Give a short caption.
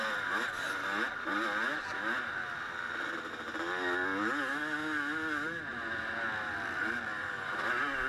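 1989 Honda CR250's single-cylinder two-stroke engine revving hard under racing load, its pitch climbing and dropping over and over, heard from a camera mounted on the bike.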